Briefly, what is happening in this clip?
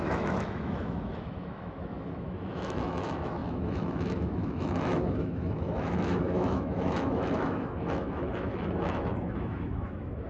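Dassault Rafale F3R fighter's twin Snecma M88 turbofans: loud jet roar as the aircraft passes and climbs away.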